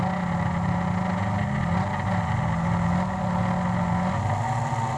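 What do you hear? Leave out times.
Multirotor drone's electric motors and propellers buzzing steadily in flight, picked up close by a camera mounted on the drone. The low hum wavers slightly in pitch now and then as the motors adjust their speed.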